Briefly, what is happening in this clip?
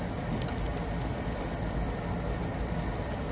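Food sizzling on a tabletop barbecue grill, a steady hiss, with a few sharp clicks.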